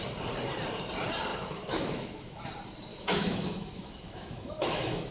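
Indistinct voices over a steady noisy background, with sudden louder bursts about one and a half, three and four and a half seconds in.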